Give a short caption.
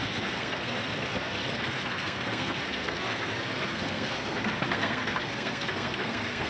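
Mass of river pebbles pouring and sliding down through a barge's discharge opening.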